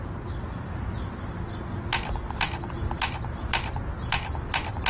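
Stylus taps on the Apple Newton MessagePad's on-screen keyboard as a word is typed letter by letter: about eight sharp clicks, roughly two a second, starting a little over one and a half seconds in, over a faint steady hum.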